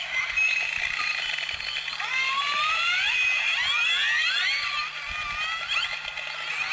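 Orca calls: many overlapping whistles and calls gliding up and down in pitch, over a steady low hum.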